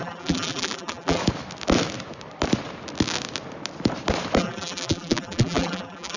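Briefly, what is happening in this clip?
Fireworks display.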